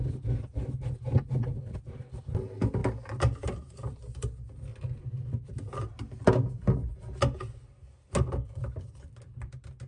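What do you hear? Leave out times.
Hard plastic handling sounds as a carbon filter cartridge is seated in its plastic housing and the housing is screwed on and tightened with a plastic filter-housing wrench: an irregular string of clicks, knocks and scrapes.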